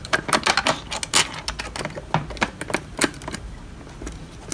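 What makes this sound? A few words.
door lock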